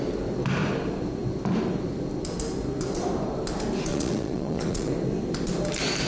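Two short knocks about a second apart, then a scattering of faint, sharp clicks.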